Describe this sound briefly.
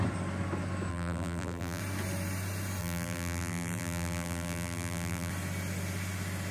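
Caterpillar 365C tracked hydraulic excavator's six-cylinder C15 diesel engine running steadily as the machine works its boom and bucket, a deep continuous drone.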